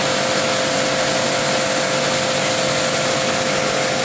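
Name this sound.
pressure washer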